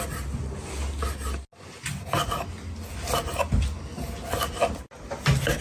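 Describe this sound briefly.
Kitchen knife slicing tomatoes on a wooden cutting board, the blade knocking on the board at an uneven pace.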